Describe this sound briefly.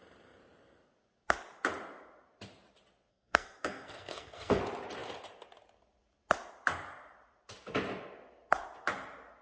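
Solo table tennis backhand practice.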